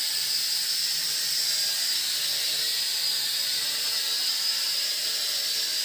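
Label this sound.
drone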